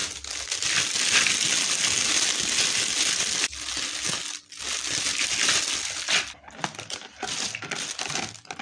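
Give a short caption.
Clear plastic bag full of small plastic toy building bricks being handled.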